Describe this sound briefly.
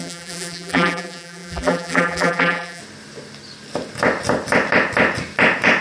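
Chef's knife slicing and chopping a red onion on a wooden cutting board: quick runs of sharp knocks as the blade hits the board, with short pauses between runs.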